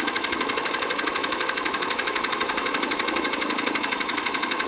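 Film projector clattering: a rapid, even mechanical clicking that keeps a steady rhythm.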